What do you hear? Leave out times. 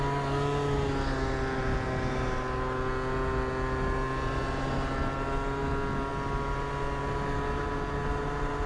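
MBK Booster Spirit 50 cc two-stroke scooter engine run up hard for a wheelie.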